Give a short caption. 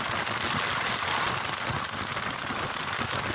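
Passenger train running on the rails at speed: a steady rush of wheel-and-rail noise with dense fine crackling.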